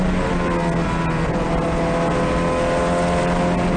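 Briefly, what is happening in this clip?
Mazda Miata's four-cylinder engine pulling at high revs, heard from inside the cabin.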